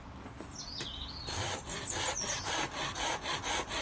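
Small hand saw cutting stop cuts into the wooden handle blank of a carved cup, quick rasping strokes at about four a second that start about one and a half seconds in.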